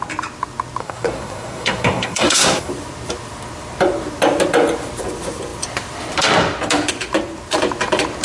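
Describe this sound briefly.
Screws being fastened back into the gas water heater's sheet-metal burner access cover with a hand tool: scattered metallic clicks, taps and short scrapes in irregular clusters.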